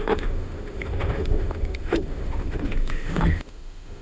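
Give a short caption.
Rough-sea wave surge heard underwater in the shallows.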